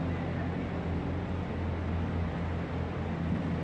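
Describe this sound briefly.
Engine running steadily with an even low drone that holds at one pitch and level throughout.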